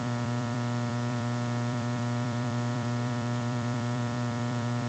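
Steady electrical mains hum: one low tone with a ladder of evenly spaced overtones, unchanging throughout.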